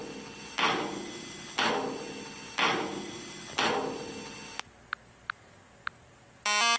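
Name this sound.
pitched tones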